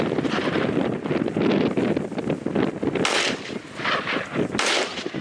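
Two rifle shots from a .223 rifle, about a second and a half apart, over wind buffeting the microphone.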